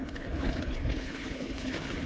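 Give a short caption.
Bicycle riding along a sandy dirt trail: steady tyre and ride noise, with scattered sharp rattles and knocks as the bike goes over bumps.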